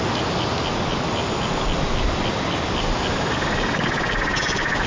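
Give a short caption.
Frogs calling at night by the water: a trilled call comes and goes several times over a rapid, regular ticking chorus.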